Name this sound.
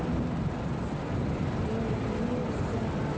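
wave machine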